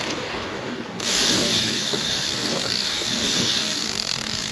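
Baitcasting reel in free spool, the spool whirring steadily as line pays out under a 4-ounce bottom bouncer sinking toward the bottom. The whir starts suddenly about a second in.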